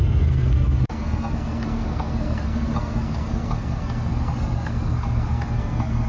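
Cabin sound of a Roush-supercharged Ford SVT Raptor's 6.2-litre V8. A heavy low rumble while under way changes abruptly, about a second in, to a steadier, quieter idle at a stop, with a faint light ticking.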